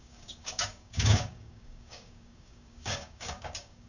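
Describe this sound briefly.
Metal clanks and knocks from parts being handled inside the rusty steel base of an old Craftsman radial arm saw: a handful of sharp clicks.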